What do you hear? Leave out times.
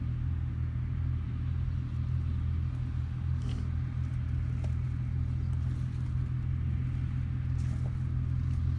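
New Holland TT55 tractor's diesel engine running steadily while mowing alfalfa, heard as a low, even drone that grows slowly louder as the tractor comes nearer.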